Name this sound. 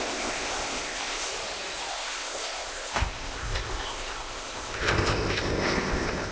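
flowing water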